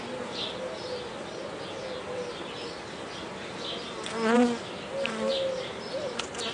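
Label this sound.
honeybees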